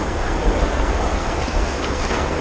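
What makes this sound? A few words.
river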